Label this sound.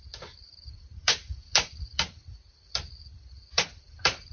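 bamboo knocking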